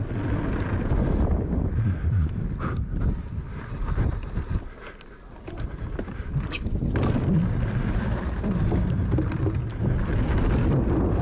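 Wind buffeting the microphone over the noise of a mountain bike riding fast down a dirt freeride trail, with frequent knocks and rattles from the bike over rough ground. The noise drops briefly about four and a half seconds in.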